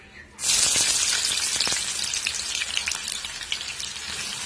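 Sliced onions dropped into hot oil in a kadhai: a loud frying sizzle starts suddenly about half a second in and keeps going, loudest at first and easing slightly.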